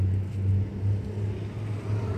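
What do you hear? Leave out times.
Steady low hum of motor-vehicle engines.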